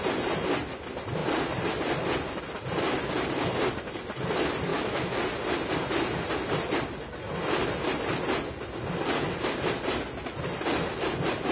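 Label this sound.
drums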